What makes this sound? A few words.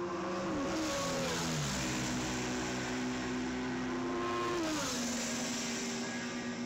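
motorcycle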